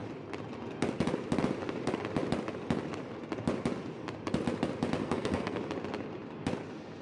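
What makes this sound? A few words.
fireworks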